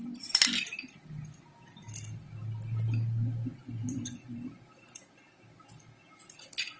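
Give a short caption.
Small tools and parts handled on a tabletop while a lamp socket is wired: scattered sharp clicks and clinks of a screwdriver, wire and plastic socket.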